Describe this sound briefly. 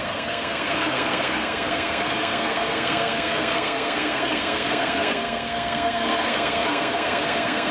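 Log-sawing machine on a rail carriage running steadily as it cuts along a large log, a continuous mechanical whine with cutting noise.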